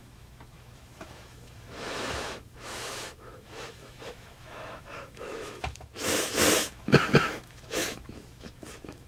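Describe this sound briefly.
Close-miked eating of spicy instant ramen: a few breathy puffs.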